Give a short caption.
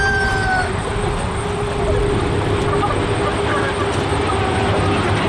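A flock of Hmong black-meat chickens clucking, with a rooster crowing.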